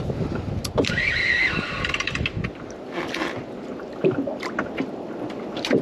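Sounds aboard a small FRP fishing boat afloat: a few sharp knocks of gear against the hull, a brief whirring about a second in, over a low steady wash of water and wind.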